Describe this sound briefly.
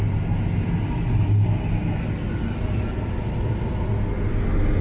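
Combine harvester running, heard from inside the cab.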